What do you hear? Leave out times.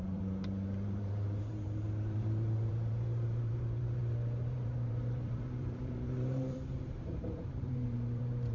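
Turbocharged Volkswagen four-cylinder, heard from inside the cabin, running with its exhaust cutout open after an aftermarket downpipe. It makes a loud drone that climbs in pitch as the car accelerates and drops back at the shifts. A few brief hisses come from the Forge diverter valve venting on lift-off.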